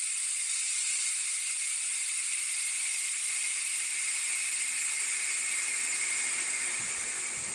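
Compressed air hissing steadily out of a pickup's rear air-suspension bags as they are deflated to lower the back of the truck. The hiss weakens near the end as the bags empty and the rear bottoms out.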